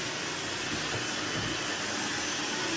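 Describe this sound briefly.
Several robot vacuum cleaners running together on a mattress: a steady mechanical hum of motors and brushes.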